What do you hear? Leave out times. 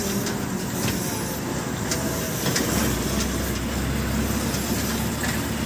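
Hydra mobile crane driving along a road, heard from its open cab: steady diesel engine running with road and wind noise.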